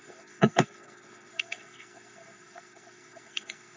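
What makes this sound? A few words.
computer mouse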